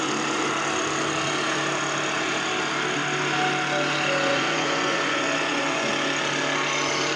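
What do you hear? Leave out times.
Wood-rounding (dowel-making) machine running, its spinning cutter head shaving a square wooden stick into a round rod: a steady mechanical hum with a dense hiss of cutting.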